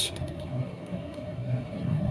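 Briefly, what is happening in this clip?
Close handling sounds of crafting: dry rustling of jute twine under the fingers, and a quick run of light clicks and taps as a hot glue gun is brought in and handled. A faint steady hum runs underneath.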